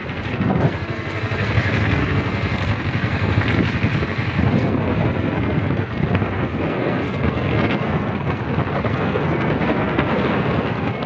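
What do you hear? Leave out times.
Wind buffeting the microphone aboard an outrigger boat under way, over the steady noise of its engine and the water.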